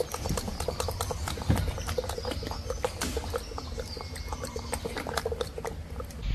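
A pet monkey making soft, faint chirping squeaks mixed with small clicking sounds.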